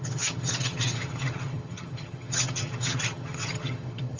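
Tarot cards sliding and rustling against each other as they are handled one after another: a faint run of soft brushing sounds, with a sharp click near the end.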